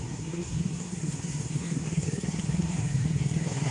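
Small motorcycle engine running steadily, slightly louder toward the end.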